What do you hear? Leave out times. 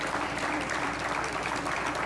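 Light applause from a small audience.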